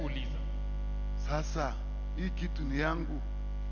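Steady low electrical hum in the church sound system, unbroken throughout. A man's voice speaks in a few short phrases over it, about one and a half seconds in and again near three seconds.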